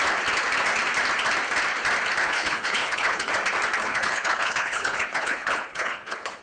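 An audience applauding, dense and steady, thinning out and stopping near the end.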